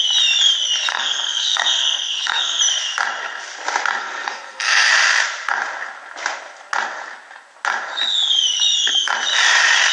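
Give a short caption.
Fireworks going off in a steady barrage of bangs, with several louder crackling bursts.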